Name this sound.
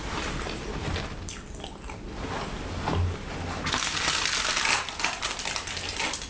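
aluminium foil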